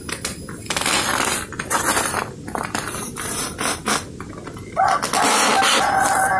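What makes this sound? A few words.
rooster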